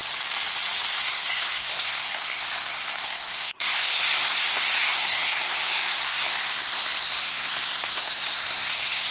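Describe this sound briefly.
Beef steak sizzling in oil in a nonstick frying pan on a portable gas stove, a steady frying hiss.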